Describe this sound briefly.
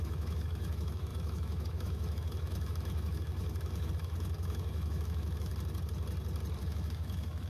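Volkswagen Fusca (Beetle) air-cooled flat-four engine idling steadily and loudly, turning the accessory belt during a test run of a homemade belt tensioner for its retrofitted power-steering pump.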